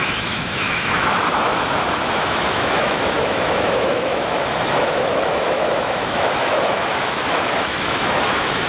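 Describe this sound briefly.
BMW G650GS motorcycle's single-cylinder engine running under heavy wind rush on the microphone while riding.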